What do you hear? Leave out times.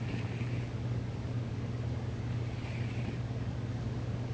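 Sleeping cat snoring.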